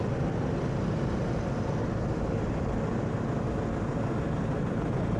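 A steady low rumble with a faint hiss and no distinct events.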